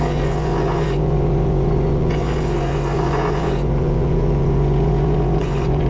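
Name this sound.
sanding disc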